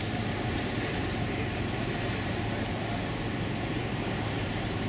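A vehicle's engine running steadily: an even low hum with a rumbling wash of noise over it.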